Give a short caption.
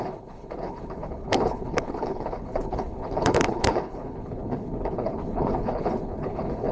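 Bicycle riding along asphalt: a steady rolling noise with mechanical clicking from the chain and freewheel.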